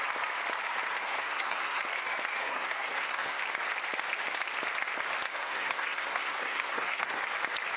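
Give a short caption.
A large concert-hall audience applauding steadily.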